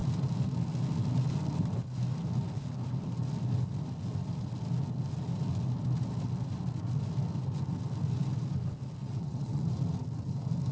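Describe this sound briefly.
Steady road noise of a moving car heard from inside the cabin.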